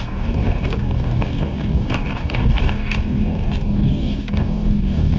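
Road bike rolling along a narrow lane: a steady low rumble, with a few light clicks and rattles.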